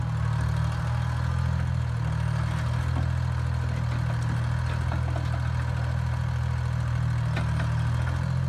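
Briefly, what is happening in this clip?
Link-Belt LS-78 crawler crane's diesel engine running with a steady low drone.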